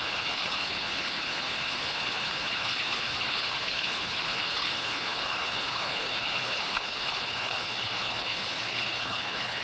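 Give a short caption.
Steady hiss of water from a garden hose spraying onto grass and wet pavement, with a few faint clicks.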